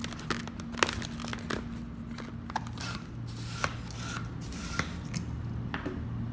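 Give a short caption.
Latex modelling balloons being twisted and handled, giving many short rubbery squeaks, creaks and clicks.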